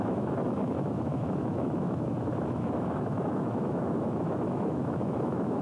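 The roar of the 1974 Guin, Alabama F5 tornado on a home tape recording made with the recorder in an open window. It is a steady, dense rush of wind noise, heaviest in the low and middle range, with no breaks.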